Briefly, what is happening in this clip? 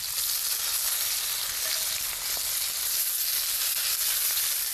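Bacon frying in a pan, a steady crackling sizzle.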